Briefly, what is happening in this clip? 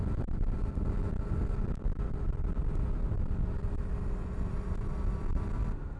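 Heavy wind buffeting on the microphone over a sport motorcycle's engine at road speed.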